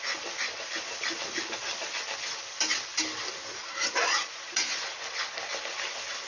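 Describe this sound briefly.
Spice paste sizzling in hot oil in a pan while a spatula stirs and scrapes it.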